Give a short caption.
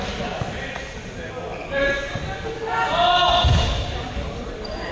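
Rubber dodgeballs bouncing on a wooden gym floor: a handful of separate low thuds that echo in the large hall, with players' voices in the background.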